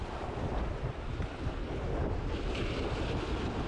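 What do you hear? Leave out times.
Waves breaking and washing against the rocks of a stone jetty, with strong wind buffeting the microphone.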